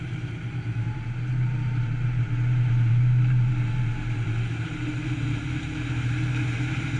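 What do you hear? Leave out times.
Heavy diesel machinery running: a wheel loader's engine close by and a 540 hp Bandit Beast 3680 horizontal grinder grinding sawmill offcuts into chips.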